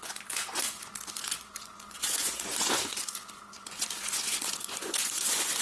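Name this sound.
plastic wrap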